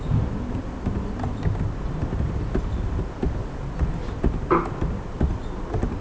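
Low steady hum of room or recording noise, with a few faint clicks of a computer keyboard and mouse as code is copied and pasted.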